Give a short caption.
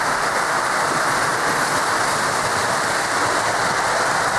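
Lionel O-gauge model trains running on three-rail track: a steady rolling rumble and rattle of wheels and motors.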